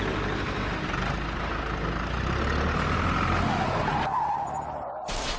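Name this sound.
engine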